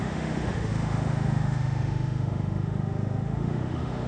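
A motor-vehicle engine running close by with a steady low pulsing note, loudest about one and a half seconds in and then easing off a little.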